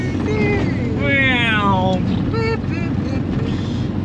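Volkswagen Kombi's air-cooled 1600 boxer engine running steadily as the van drives, heard from inside the cabin, with laughter and a cheer from the people inside over it.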